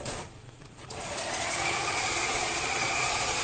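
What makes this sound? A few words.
RC car motor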